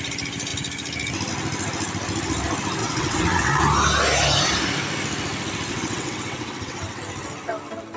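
Engine running steadily at the roadside, with a vehicle passing by that swells up and fades away about three to four seconds in.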